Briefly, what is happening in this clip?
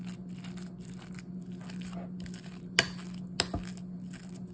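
A metal spoon scraping and clicking against a ceramic bowl as soft roasted shredded pumpkin is mashed, with sharp taps scattered through and a steady low hum underneath.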